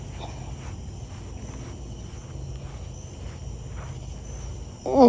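Crickets chirping steadily over a low hum. About four and a half seconds in, a short loud voice sound rises sharply in pitch.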